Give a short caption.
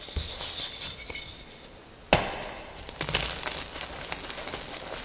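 Blocks of gym chalk crushed by hand: crunchy, gritty crumbling of dry powdery chalk.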